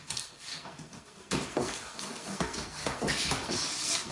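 Handling noises of the emptied cardboard mattress box being carried off and set down: irregular knocks, scuffs and rustles starting about one and a half seconds in, with footsteps on a wooden floor.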